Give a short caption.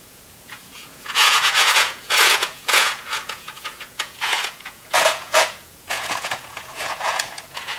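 Plastic construction-set pieces of a Technic-style build being handled and fitted together: rustling and rummaging through loose parts with irregular clicks and snaps in bursts.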